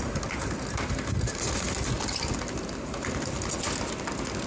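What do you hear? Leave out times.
Budgerigars chattering and chirping softly, with scattered light clicks as one pecks seed from a palm.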